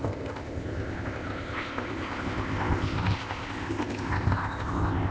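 A car engine idling steadily, with wind rumbling on the microphone.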